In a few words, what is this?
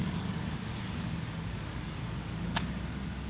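ambient rumble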